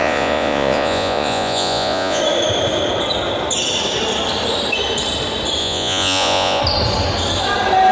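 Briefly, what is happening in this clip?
Handball being bounced on a hard sports-hall floor during play, with sneakers squeaking on the court and players calling out, all echoing in a large hall.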